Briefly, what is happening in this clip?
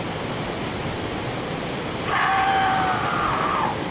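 Waterfall rushing steadily.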